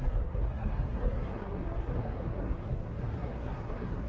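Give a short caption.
Wind buffeting the microphone over the wash of water churned by a passing large container ship and its tug, a steady rushing noise.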